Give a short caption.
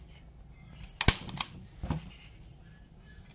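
Manual staple gun (tacker) firing staples through a corrugated plastic sheet into a wooden shoji frame.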